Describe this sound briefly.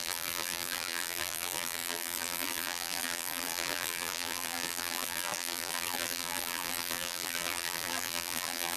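Small waterfall trickling and splashing steadily down mossy rocks into a shallow pool, an even rushing with no changes.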